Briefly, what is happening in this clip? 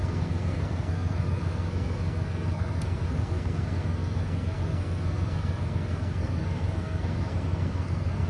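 A motor vehicle's engine idling steadily: an even low hum with a fast, regular pulse that does not change.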